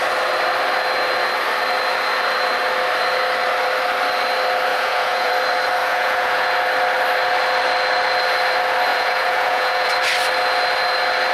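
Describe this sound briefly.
Two Metra EMD F40PH diesel locomotives running, a loud steady engine sound with a constant hum and whine.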